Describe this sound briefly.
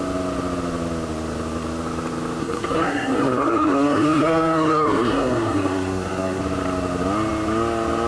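Snowmobile engine running under a working throttle.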